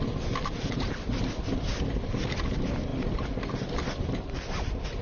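TVS Apache RTR 200 single-cylinder motorcycle rolling down a steep, rocky dirt track with its engine running low, the bike knocking and rattling over the stones. Wind buffets the microphone.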